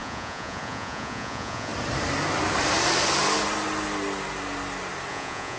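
Twin-turbo 3.4-litre V6 of a Toyota Tundra run under load on a chassis dyno: the sound builds to a peak about three seconds in, then falls in pitch as the run ends and the engine and rollers wind down. Steady fan noise runs underneath.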